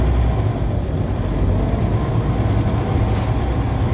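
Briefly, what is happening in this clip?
A Scania OmniCity single-deck bus heard from inside the passenger saloon on the move: a steady diesel drone with a transmission whine.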